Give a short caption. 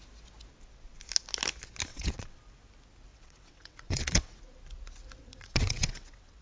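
Hands handling craft supplies over glass dishes: a dozen or so sharp knocks and taps as clay blocks and containers are set down, between stretches of crinkling and tearing.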